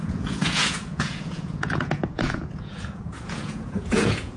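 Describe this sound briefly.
Footsteps and handling knocks as a person moves about a workshop.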